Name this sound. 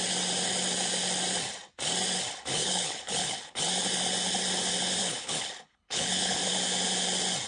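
food chopper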